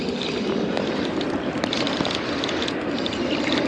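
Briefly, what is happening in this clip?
Sea water lapping and sloshing steadily against a float tube.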